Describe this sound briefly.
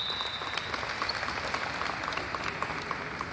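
Crowd applause: many people clapping at once, starting suddenly and slowly fading, for the teams' entrance onto the court.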